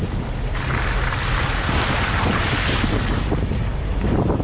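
Jeep Wrangler TJ driving slowly on a dirt track, with a steady low rumble of engine, tyres and wind on the microphone. About a second in, a hiss of splashing water rises as the tyres ford a shallow creek, and it fades out after a couple of seconds.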